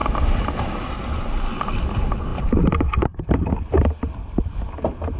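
A small boat motoring across open sea: a steady low engine drone with wind on the microphone. From about two seconds in comes a run of irregular knocks and thumps.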